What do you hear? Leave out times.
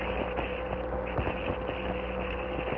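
Surface noise of an old optical film soundtrack: a constant hiss with scattered clicks and pops over a steady hum-like tone.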